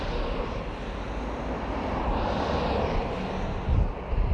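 Road traffic heard from a moving bicycle: a motor vehicle passes, swelling about halfway through, over steady wind noise on the microphone that gusts into low rumbles near the end.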